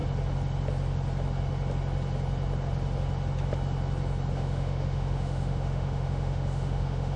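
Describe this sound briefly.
Sewer jetter's engine running steadily at constant speed: a low, even drone with a few faint steady higher tones.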